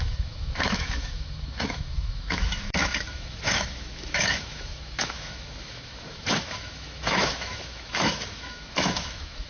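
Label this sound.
hoe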